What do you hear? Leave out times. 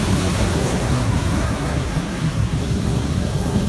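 Heavy ocean surf.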